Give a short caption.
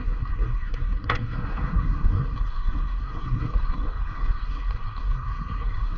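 A small boat's outboard motor running steadily at slow trolling speed: a steady whine over a low drone, with irregular low buffeting on the microphone.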